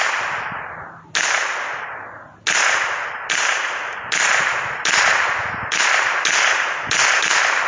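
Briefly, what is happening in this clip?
Remington Model 552 Speedmaster .22 semi-automatic rifle fired about sixteen times, emptying the full 15-round tube magazine plus the round in the chamber without a jam.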